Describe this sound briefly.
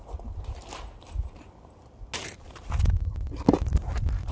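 Plastic ground sheeting rustling and crinkling as it is handled, with footsteps crunching on gravel.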